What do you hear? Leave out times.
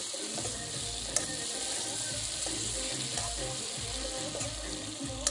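Vegetables frying in a wok over a wood fire, a steady sizzle while a metal spatula stirs them, with a few sharp clicks.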